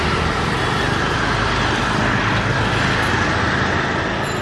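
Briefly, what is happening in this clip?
Widebody twin-engine jet airliner on final approach with landing gear down: a steady, loud jet engine roar with a deep rumble.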